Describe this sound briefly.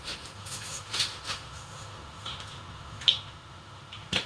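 Hand-twisted spice grinder grinding.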